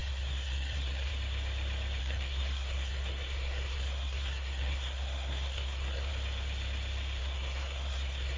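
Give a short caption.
Rockford metal lathe running steadily with a strong low hum, and the hiss of a torch flame over it, as a splined steel shaft end spinning in the chuck is heated to anneal it soft.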